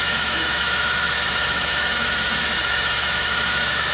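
Steady room noise: an even hiss with a low electrical hum, with no separate events.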